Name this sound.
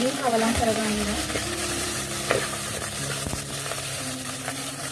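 frying food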